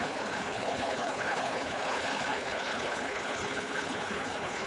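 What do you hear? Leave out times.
A PKP EU07/EP07-class electric locomotive hauling a passenger train past at speed. The sound builds with a low hum as the locomotive goes by.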